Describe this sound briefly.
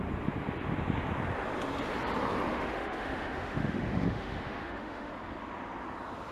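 Airbus A319-111's twin CFM56-5B5/3 turbofan engines at takeoff power.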